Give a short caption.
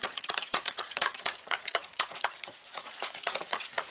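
Teaspoons beating egg yolks and sugar into kogel-mogel in a glass and a mug, making rapid, continuous clinks of metal against the sides.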